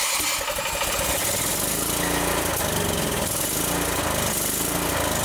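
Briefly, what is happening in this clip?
Brand-new electric-start petrol generator engine on its first start.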